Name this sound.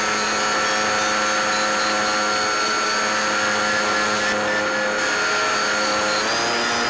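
model plane motor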